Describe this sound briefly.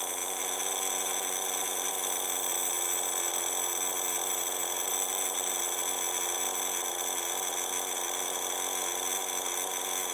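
Veco .21 two-stroke glow-fuel engine of a vintage RC buggy running steadily at a constant speed.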